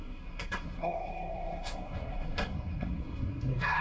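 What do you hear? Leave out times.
Siemens Combino tram heard from the cab, with a steady electrical hum.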